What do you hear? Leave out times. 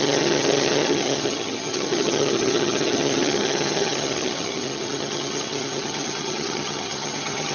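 Motorcycle engine cold-started.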